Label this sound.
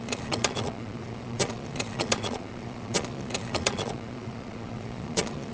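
machine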